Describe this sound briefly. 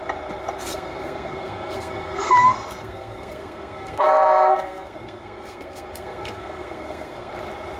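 Tamiya Scania 770S model truck's sound unit playing a steady simulated V8 idle through its small speaker.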